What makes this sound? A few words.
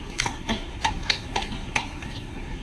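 steel dishes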